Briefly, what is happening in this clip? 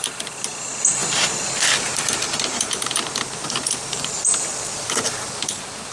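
Open-end wrench clicking and clinking against a car battery terminal clamp's nut as it is worked loose, in short irregular metal taps.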